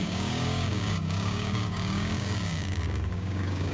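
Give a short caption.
Off-road vehicle engines running.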